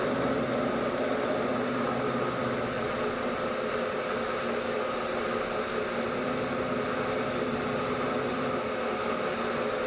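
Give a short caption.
Bridgeport milling machine running.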